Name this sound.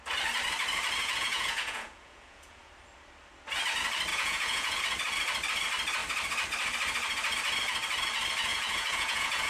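motorcycle starter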